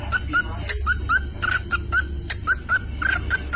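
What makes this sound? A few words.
cockatiel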